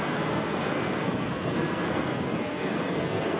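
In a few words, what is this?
truck engine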